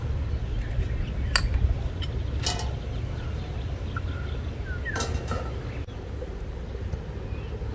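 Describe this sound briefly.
Tableware clinking.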